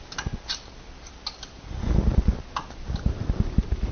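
Wrench and socket clicking as they are fitted onto a tight motor-mount bracket bolt, then from about two seconds in a quick run of dull low knocks as the wrench is worked against the bolt.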